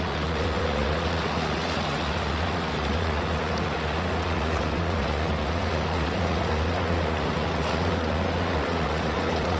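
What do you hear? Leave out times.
Caterpillar 160M motor grader's diesel engine running steadily as the grader pushes gravel with its blade. The sound grows gradually louder as the machine comes closer.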